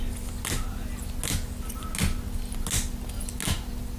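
Plastic-sleeved trading cards being flipped through one at a time, a sharp click about every three-quarters of a second as each card is moved over the stack, six in all, over a faint steady electrical hum.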